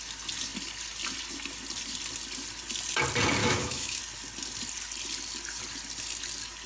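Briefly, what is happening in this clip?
Kitchen faucet running a steady stream of water onto plastic juicer parts being rinsed by hand in a stainless steel sink.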